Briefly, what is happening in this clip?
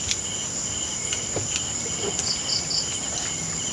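Crickets and other night insects calling: a steady high-pitched trill, with a faster pulsing chirp beneath it and a few short chirps in threes.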